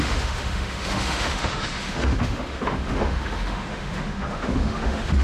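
Water rushing and splashing in a log flume's trough around the floating log boat, with a low rumble of wind on the microphone. Several dull thumps come from about halfway through, the loudest near the end.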